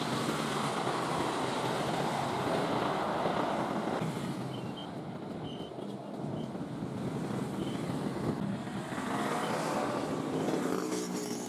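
Jet airliner engines heard from the airport perimeter: a steady rushing noise that dips a little in the middle, with faint gliding engine whine near the end.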